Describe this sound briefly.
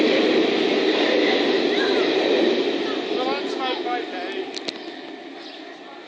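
The LNER A3 Pacific steam locomotive Flying Scotsman and its train of coaches pass close by at speed.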